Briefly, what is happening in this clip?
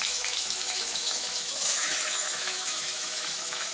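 Sliced onions sizzling in hot oil in a kadai, a steady hiss of frying.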